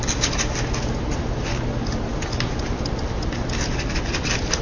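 Plastic sandwich bag crinkling in irregular clusters as it is handled and its filled end is twisted shut, over a steady low hum.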